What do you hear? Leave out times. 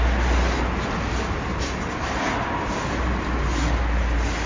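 Brush scrubbing rust converter onto the rusty underside of a 1953 Chevrolet 3100 pickup's cab, in repeated rubbing strokes.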